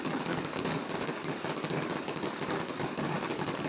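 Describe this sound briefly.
Aerial fireworks in a continuous barrage: shell bursts and crackling reports follow one another too fast to count, loud and without a break.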